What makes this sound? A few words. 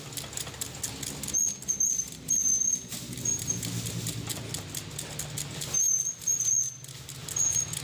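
cleaver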